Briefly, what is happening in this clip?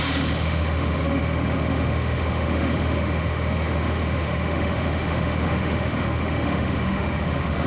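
The Cummins ISC inline-six diesel of a 1999 Nova Bus RTS transit bus idling steadily, heard from on board.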